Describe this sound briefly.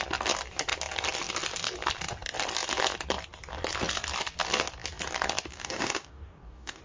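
Crinkly plastic wrapper of a bag of Smarties mini eggs being handled and torn open, a continuous crackling rustle with a few louder rips and rattles late on.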